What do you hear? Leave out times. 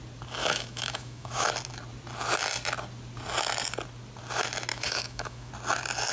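A kitchen knife slicing down through a packed slab of crunchy sand, each stroke a crisp crunch.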